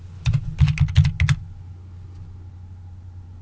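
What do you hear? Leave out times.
Computer keyboard keystrokes and mouse clicks, irregular single clicks and quick clusters of several, over a steady low hum.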